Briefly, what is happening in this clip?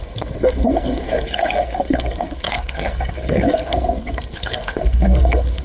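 Muffled underwater water noise picked up by a camera held below the surface: irregular gurgling and sloshing surges with a low rumble as the water moves around the camera.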